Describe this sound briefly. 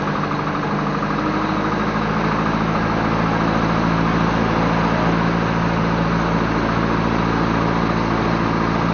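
Single-engine light aircraft's piston engine and propeller running steadily at low taxi power, heard from inside the cockpit.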